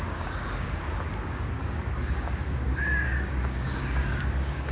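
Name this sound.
animal call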